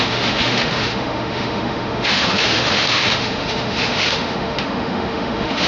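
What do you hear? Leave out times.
Cats play-fighting.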